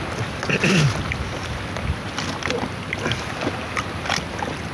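Steady wind and sea noise with scattered faint clicks and rustles, and a brief low sliding sound about a second in.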